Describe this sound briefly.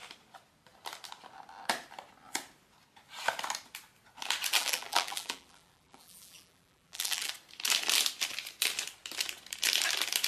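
Pop Mart blind-box packaging being unwrapped by hand: plastic wrapping crinkling and crumpling in irregular bursts with short pauses.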